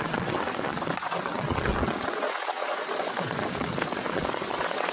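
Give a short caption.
Heavy downpour.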